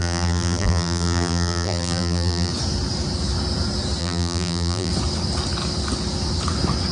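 Shetland sheepdog licking and mouthing at a feeding syringe, faint small wet clicks, with one sharp knock about half a second in. A steady faint high-pitched whine runs underneath.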